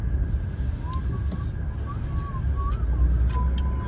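Low rumble inside a car's cabin as it drives slowly, with a few light clicks. From about a second in to near the end, a faint, thin, wavering tone comes and goes in short pieces.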